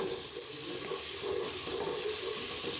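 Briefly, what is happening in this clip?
Sliced onions with garlic, ginger and dry coriander sizzling in hot oil in a pot, stirred with a wooden spatula that scrapes and knocks against the pot a few times.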